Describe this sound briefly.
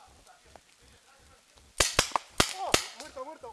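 Paintball markers firing.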